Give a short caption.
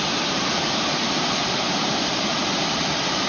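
Mountain stream rushing down small cascades over rock slabs: a steady, even sound of white water.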